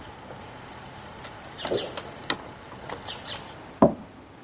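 Raw cow marrow bone knocking and scraping on wooden deck boards as a Siberian husky mouths it, picks it up and drops it: a few sharp knocks, with the loudest heavy thump about four seconds in. Birds chirp faintly in the background.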